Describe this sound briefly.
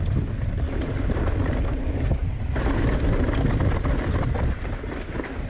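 Wind rushing over an action camera's microphone at riding speed, mixed with a mountain bike's tyres rolling and rattling over a dry dirt-and-rock trail.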